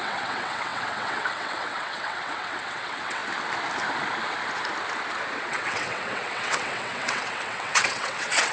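Shallow tidal water flowing and rippling over sand and stones, a steady rushing wash. A few sharp clicks come near the end.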